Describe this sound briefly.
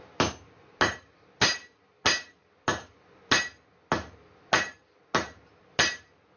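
Hand hammer forging a red-hot steel knife blank on an anvil.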